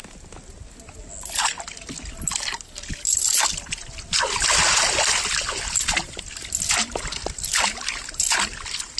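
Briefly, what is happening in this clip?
Water splashing and trickling as a hooked fishing line on a metal chain is worked up and down in the water beside a wooden boat.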